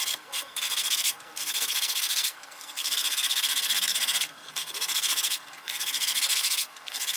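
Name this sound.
sanding block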